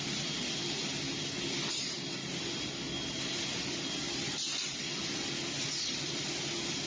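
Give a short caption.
Steady mechanical hum and hiss of an automated AAC steel-mesh handling line, its gantry manipulators and geared drive motors running.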